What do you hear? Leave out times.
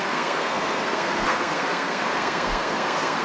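Steady rush of a mountain river's current over rocky pocket water.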